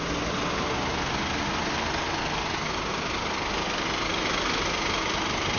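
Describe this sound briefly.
Fire engines idling in the street, a steady engine rumble, with other vehicles passing.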